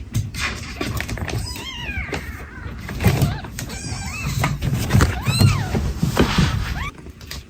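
Young kitten meowing over and over in short calls that rise and fall in pitch, over the clatter of pellet cat litter being scratched. It all stops abruptly near the end.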